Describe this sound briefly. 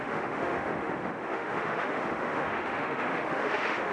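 Steady wind rush on a helmet camera's microphone while riding a road bike at speed, with a few light clicks and knocks.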